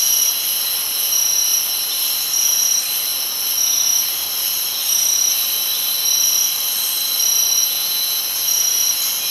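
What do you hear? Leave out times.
A chorus of insects shrilling steadily at several high pitches, one of them pulsing in a regular beat.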